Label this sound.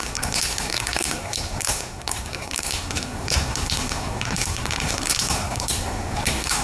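remote control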